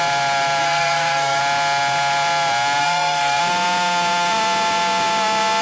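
Motors and propellers of a Krakatoa 5 FPV quadcopter whining steadily in flight, the pitch stepping a little as the throttle changes.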